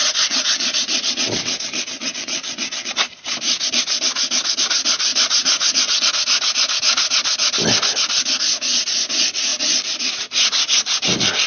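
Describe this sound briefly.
Coarse 60-grit sandpaper rubbed by hand in fast back-and-forth strokes over the old wooden top of a drawer.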